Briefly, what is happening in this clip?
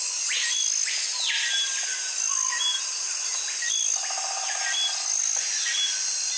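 Nature ambience of birds and insects: a steady high insect drone with a short chirp repeating evenly throughout, and assorted bird calls rising and falling over it.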